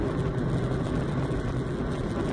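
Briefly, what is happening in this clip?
Steady cabin noise inside a Boeing 737-800 taxiing on the ground: an even rumble and hum from its CFM56-7B jet engines at low taxi thrust.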